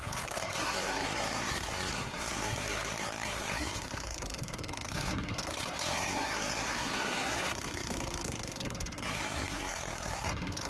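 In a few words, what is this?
tractor engine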